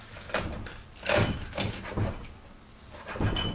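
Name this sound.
knife on cutting board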